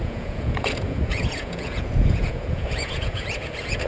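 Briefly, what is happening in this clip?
Wind rumbling on the microphone in gusts, with a few faint clicks and taps.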